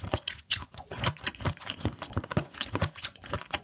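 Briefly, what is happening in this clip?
Close-miked chewing of raw seafood.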